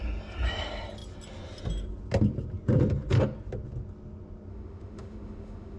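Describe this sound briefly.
Hands fitting a white PVC tubular P-trap under a sink: quick clicks, knocks and clatters of the plastic drain pipes and slip nuts being pushed together.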